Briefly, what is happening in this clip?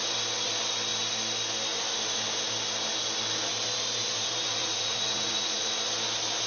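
Parrot AR.Drone quadcopter hovering, its four rotors giving a steady high-pitched whine and buzz.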